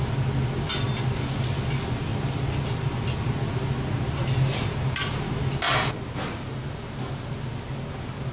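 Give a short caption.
Metal spatula and fork clinking and scraping on a steel teppanyaki griddle as onion rings are stacked: a few scattered sharp clinks.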